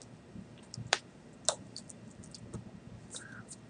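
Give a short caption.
Scattered soft clicks and taps of hands striking and brushing against each other while signing in ASL, irregular and quiet.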